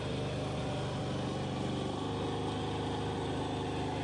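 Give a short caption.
186FA single-cylinder air-cooled diesel engine running steadily on filtered waste vegetable oil.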